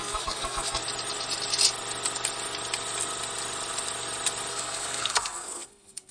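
Film projector running: a steady motor hum with the rapid clatter of the film mechanism. It dies away near the end, its pitch falling as it winds down.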